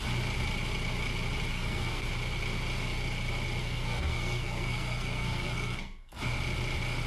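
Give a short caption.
Electric food processor motor running, blending an oat, hemp-heart and spice mixture.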